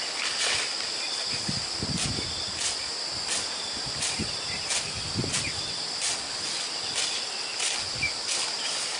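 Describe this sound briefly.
Grass being cut by hand.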